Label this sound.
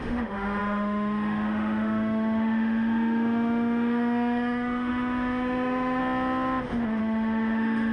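race car engine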